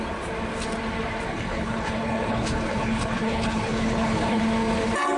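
Diesel locomotive GL109 approaching at the head of a train, its engine giving a steady low hum that grows louder as it nears.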